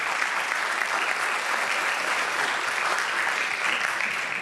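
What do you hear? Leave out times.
Audience applauding.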